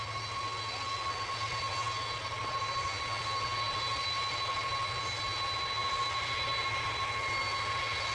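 Boeing 747 jet engines running on the ground at low power with a steady high whine over a low rumble, growing slightly louder as the airliner moves past.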